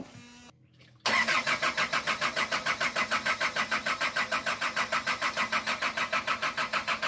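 Nissan 2.5-litre four-cylinder marine diesel cranked on its starter for about six seconds, with an even chug of about seven or eight compression beats a second, without catching. The engine will not fire because the fuel lines are still being bled of air at the injectors. The cranking cuts off abruptly and is followed by a few light clicks.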